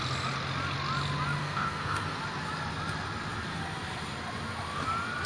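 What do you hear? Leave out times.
Emergency vehicle sirens approaching, with at least two sirens overlapping: slow wails that rise, hold and fall, and fast yelping sweeps. They come from vehicles responding to a car fire.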